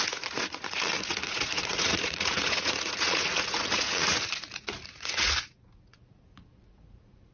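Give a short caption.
Plastic packaging crinkling and tearing as bags of diamond painting drills are pulled out and opened.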